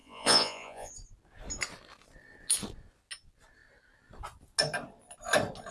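A handful of irregular metallic clanks and knocks, the sharpest about two and a half seconds in, from steel parts and tools being worked while fitting a stubborn shackle for the cultivator disc on a Farmall 140 tractor.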